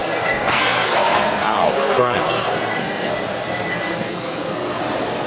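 Electric 1/12-scale RC race cars whining around a carpet track in a large echoing hall, with a burst of hiss about half a second in and then a falling whine around one and a half seconds in as a car slows.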